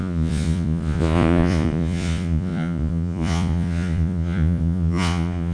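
A person breathing hard in short, hissy breaths while doing pull-ups on a gym rack, with one heavy thump about half a second in, over a steady low hum.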